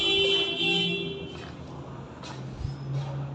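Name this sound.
vehicle horn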